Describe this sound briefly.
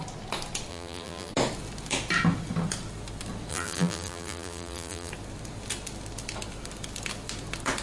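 A glass beer bottle opened with a bottle opener.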